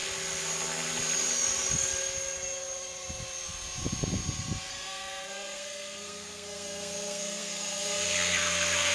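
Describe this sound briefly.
Align T-REX 500 electric radio-controlled helicopter in flight.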